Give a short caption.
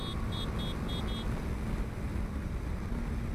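BMW G 310 GS's 313 cc single-cylinder engine running at highway cruising speed under heavy wind rush on the microphone.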